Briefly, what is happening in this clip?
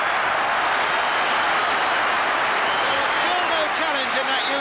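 Football stadium crowd of many thousands: a continuous din of shouting and chanting voices.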